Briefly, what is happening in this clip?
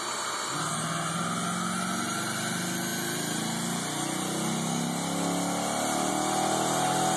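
Dodge Challenger SRT8's Hemi V8 making a full-throttle dyno pull on the rollers.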